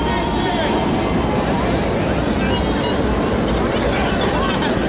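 Spectators' voices chattering and calling out along the parade route, over a steady low rumble of outdoor street noise.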